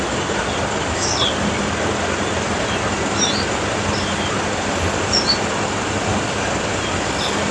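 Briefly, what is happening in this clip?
Steady outdoor background noise, an even hiss, with a few faint, short, high bird chirps scattered through it; the pigeon itself is not heard cooing.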